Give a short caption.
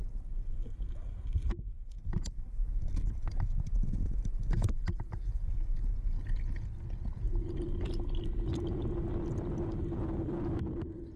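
Underwater camera sound of water rushing and rumbling around the housing as the diver swims up.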